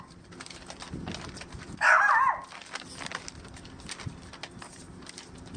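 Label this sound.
animal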